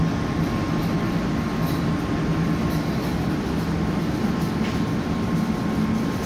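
Steady low rumbling background noise with a thin, faint steady whine above it and a few light ticks.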